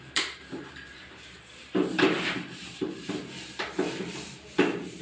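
Plastic tile-leveling clips and wedges on large porcelain tiles being worked with leveling pliers: several sharp clicks with plastic scraping and rubbing between them.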